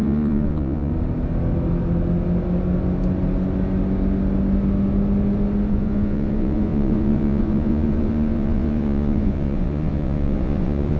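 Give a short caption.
2.0-litre turbocharged four-cylinder car engine under full throttle at high speed.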